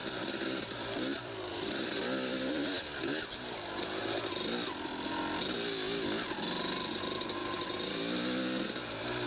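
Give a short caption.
1998 Yamaha YZ250 two-stroke dirt bike engine ridden hard on a rough trail, revving up and dropping back again and again as the throttle is worked.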